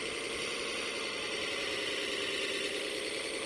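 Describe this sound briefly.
Radio-controlled tracked dump truck driving over gravel.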